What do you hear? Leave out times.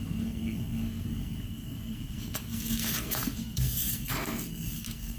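Scissors cutting sticker paper: scattered short snips and paper rustles.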